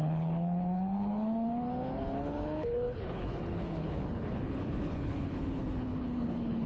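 Sport motorcycle engine pulling hard, its note climbing steadily for about three and a half seconds. It breaks briefly at an upshift, then runs steadily at higher speed under wind and road noise.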